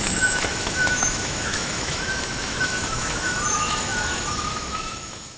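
Rainforest evening ambience: a steady high-pitched insect drone with a series of short whistled calls repeating every half second or so, fading out near the end.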